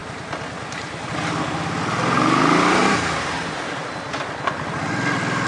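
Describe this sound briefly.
Motor vehicle engines passing and accelerating. The loudest moment is one vehicle going by.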